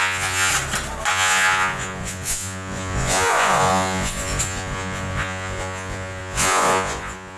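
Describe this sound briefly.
Metal hand tools clinking and knocking against each other and against the motorcycle's rear drum-brake parts during reassembly: an irregular string of sharp clicks, with a few louder metallic clanks spread through.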